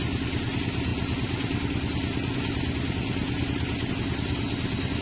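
Band sawmill running steadily, a low hum with a fast, even pulse, while the teak log is lined up on the carriage and the blade is not yet cutting.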